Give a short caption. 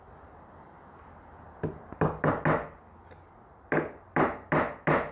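Claw hammer driving a thin panel pin through the soft pine top bar of a wooden beehive frame.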